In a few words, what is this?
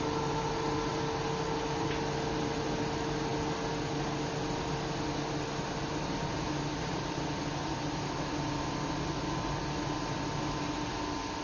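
air compressor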